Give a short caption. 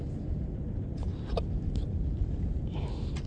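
Wind rumbling on the camera microphone, with a few faint clicks and ticks scattered through it.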